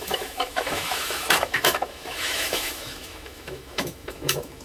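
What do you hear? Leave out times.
Small plastic clicks and taps from a sewing machine's drop-in bobbin being set into its bobbin case and the clear bobbin cover plate being fitted.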